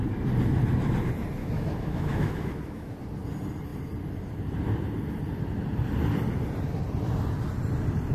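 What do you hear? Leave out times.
Intermodal freight cars, double-stack container well cars and trailer flatcars, rolling past: a steady rumble of steel wheels on rail with scattered clatter from the passing trucks.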